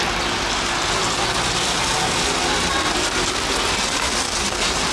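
Steady background hiss with a low hum underneath, holding at one level with no distinct events.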